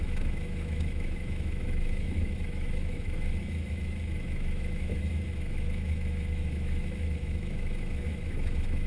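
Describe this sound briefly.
Four-wheel-drive's engine running steadily at low revs as it crawls along an off-road dirt and grass track, a continuous low rumble.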